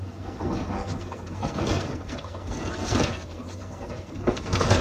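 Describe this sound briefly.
Caterpillar hydraulic excavator's diesel engine running steadily, heard from inside the cab.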